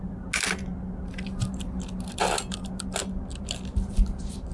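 Mamiya 645 Pro medium-format camera firing its shutter: a sharp double clack of the mirror and shutter about half a second in. After it come a short rasp, another sharp click, and small handling clicks.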